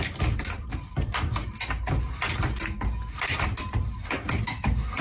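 Hand lever tube bender working a refrigerant line set tube toward a 90-degree bend: a steady run of irregular small clicks and creaks, several a second, from the bender and the tube as the handles are drawn together.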